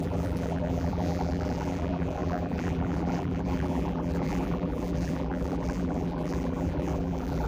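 A whiteboard duster rubbed back and forth across a whiteboard to erase it: repeated swishing strokes, about two or three a second, over a steady low room hum.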